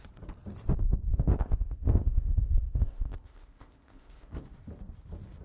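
A 10 mm socket on an extension working a nut inside a Toyota HiAce's sheet-metal tailgate, making a run of irregular clicks and metal knocks with a low rumble. The sounds are loudest for a couple of seconds starting about half a second in, then fainter and scattered.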